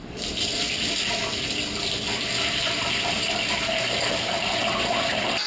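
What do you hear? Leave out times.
Fermented grain wash poured from a glass carboy through a screen into a stainless steel pot: a short thump as it starts.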